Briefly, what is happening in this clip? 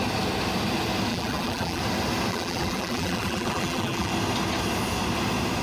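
JCB 3DX backhoe loader's diesel engine running steadily under load while the backhoe digs a trench.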